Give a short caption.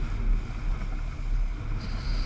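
Wind buffeting the microphone of an action camera mounted on a windsurfer's boom, over a steady rush of water along the board as it sails.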